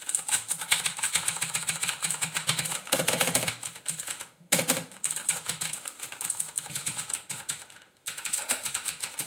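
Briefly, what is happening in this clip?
Cosmic Byte GK-16 mechanical keyboard with Outemu Blue clicky switches, typed on quickly.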